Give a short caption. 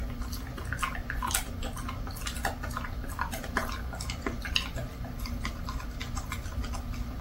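A Jindo dog chewing a strip of dried chicken breast jerky: faint, irregular clicks and ticks of teeth working the meat.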